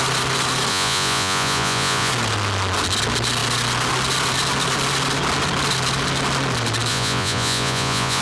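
Racing buggy's engine running hard at steady high revs, heard from on board. Its pitch dips briefly about two and a half seconds in and again near seven seconds, then comes back up.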